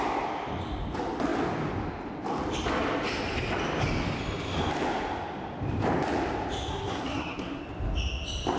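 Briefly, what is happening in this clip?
A squash rally: the ball is struck by rackets and thuds off the walls again and again, with short high squeaks from shoes on the wooden court floor.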